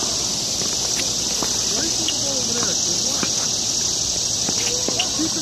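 A tennis racket strikes the ball with one sharp crack right at the start, followed by a few fainter knocks of play. All of it sits over a steady, high-pitched drone of summer insects.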